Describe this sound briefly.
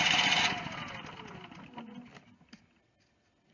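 Firman 3650 inverter generator being electric-started.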